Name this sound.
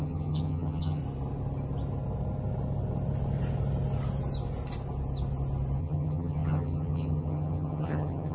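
hum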